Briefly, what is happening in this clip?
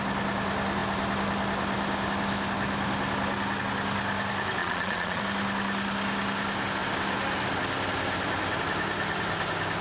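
Heavy crane truck engines running steadily at a low, even speed.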